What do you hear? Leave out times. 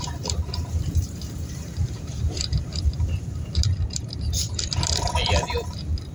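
Car interior while driving slowly over a rough street: a steady low rumble of engine and tyres, with frequent small clicks and rattles.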